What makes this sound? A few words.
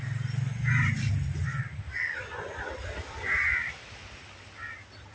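crow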